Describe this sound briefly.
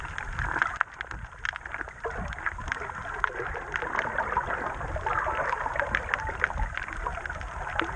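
Muffled underwater water noise picked up by a GoPro Session camera held just below the surface, with a low rumble and many scattered sharp clicks and crackles.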